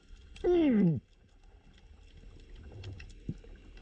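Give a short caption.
Underwater sound picked up by a camera on a freediver: low rushing water noise with a few sharp clicks and knocks.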